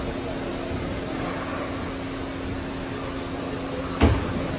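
Ice rink ambience: a steady hum of air handling and machinery, with one sharp bang about four seconds in.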